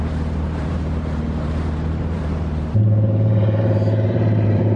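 Engine droning steadily. About three seconds in, an abrupt cut brings a louder, slightly higher-pitched engine hum.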